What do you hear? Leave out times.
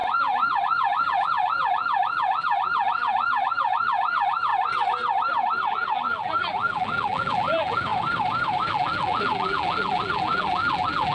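Emergency vehicle siren sounding a fast yelp.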